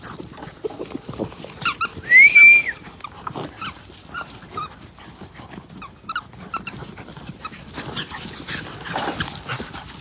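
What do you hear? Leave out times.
Fox red Labrador puppies playing with plush toys on grass: scattered scuffles, rustles and light knocks throughout.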